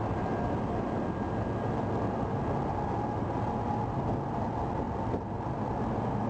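Interior running noise of a Tokyu 5000 series electric train, heard inside motor car DeHa 5210: a loud, steady rumble as the train runs along the track.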